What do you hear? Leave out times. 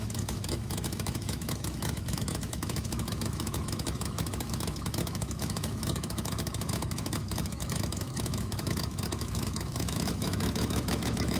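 Pro Mod drag car engines idling loudly with a choppy, lumpy beat while staged.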